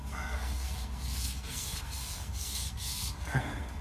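280-grit wet and dry paper wrapped around a crankshaft big-end journal of a Land Rover Ingenium diesel, worked back and forth by hand with a pull cord: a rhythmic rasping scrub of repeated strokes. It is the journal being polished to remove the remains of a damaged big-end shell bearing.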